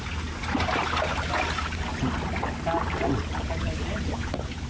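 River ambience: water trickling and lapping around a wooden boat over a steady low hum, with faint scattered chirps, and one sharp click about four and a half seconds in.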